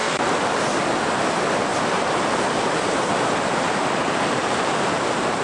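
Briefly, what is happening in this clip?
Waterfall on a river, a steady loud rush of falling water.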